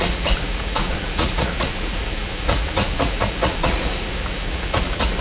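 Large fan brush tapping oil paint onto a stretched canvas to stipple in trees: irregular light taps, a few a second, with a short pause past the middle.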